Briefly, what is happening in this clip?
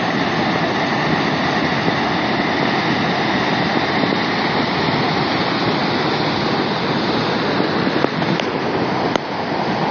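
Steady rushing of Ohiopyle Falls, the Youghiogheny River pouring over a wide rock ledge.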